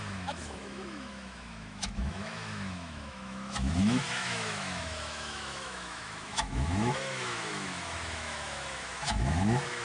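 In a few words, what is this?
car engine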